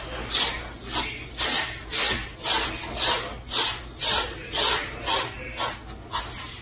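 American Akita panting faintly in an even rhythm, about two breaths a second.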